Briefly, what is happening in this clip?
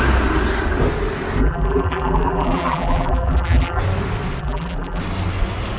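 City street traffic: cars driving past with a steady low rumble.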